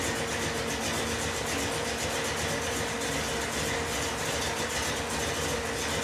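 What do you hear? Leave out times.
1973 Dodge Dart's engine, freshly fitted with a new cam, idling steadily with a hard, lumpy pulse.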